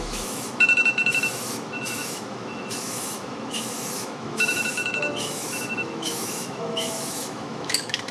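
Aerosol rattle can of Rust-Oleum 2X clear coat spraying a sanded plastic headlight lens in short passes: about nine separate hisses of half a second or so, some with a thin whistle in them.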